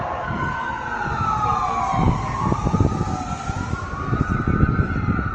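Ambulance siren wailing, its pitch slowly rising and falling.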